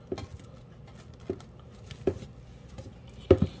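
Plastic cling wrap crinkling as it is stretched and pressed over a stainless steel pan, with a few sharp crackles or taps spaced unevenly, the loudest near the end.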